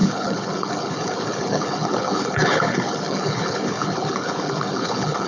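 A steady machine-like hum and hiss in the background, with one sharp click about two and a half seconds in and a few fainter ticks.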